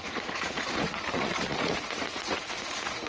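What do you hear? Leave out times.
Electric trike tyres rolling through dry grass, a dense, irregular crackling and rustling.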